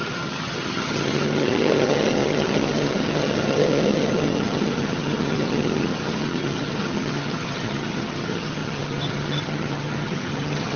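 An engine running with a steady hum, getting a little louder about two seconds in and easing off again after about five seconds.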